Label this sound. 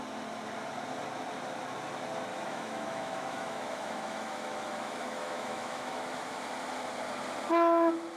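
boat horn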